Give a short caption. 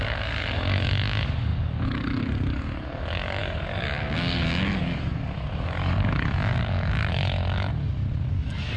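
Off-road engine revving up and down with the throttle while being ridden over a dirt track, over a constant low rumble.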